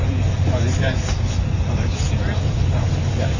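Indistinct voices of people nearby over a steady low rumble.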